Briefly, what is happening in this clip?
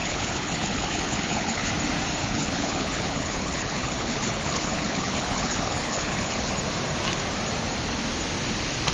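Steady rush of a shallow river flowing over a stony bed, with a few short clicks here and there.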